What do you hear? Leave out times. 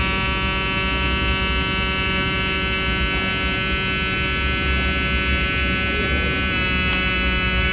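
Small electric air pump of a Citizen CH-657 wrist blood pressure monitor whining steadily as it inflates the cuff for a measurement.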